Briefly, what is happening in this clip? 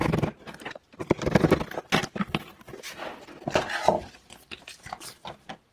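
Cardboard box flaps and paper leaflets rustling and crinkling as they are handled and lifted out of the box.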